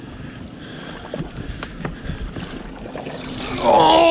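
Mercury outboard motor idling in neutral with a few faint knocks. Near the end, a man's loud, drawn-out excited shout, falling in pitch, as the salmon comes into the net.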